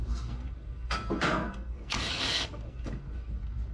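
Hand ratchet working a 10 mm bolt in the engine bay, in two short bursts of ratcheting about one and two seconds in, over a steady low hum.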